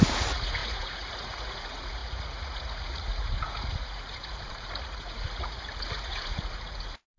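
River current rushing steadily over stones, with a low rumble underneath. The sound cuts out briefly near the end.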